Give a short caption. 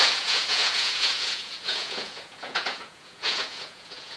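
Thin plastic bin bag crinkling and rustling as it is handled and folded.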